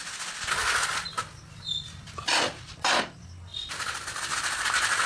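Sand-and-cement mix being shaken through a large round hand sieve: a rasping hiss of grains sifting through the mesh, broken in the middle by two loud sharp knocks about half a second apart.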